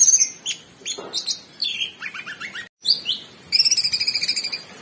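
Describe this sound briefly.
Orange-bellied leafbird singing vigorously: a rapid, varied string of chirps, whistles and short trills.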